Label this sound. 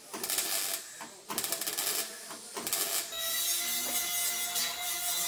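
welder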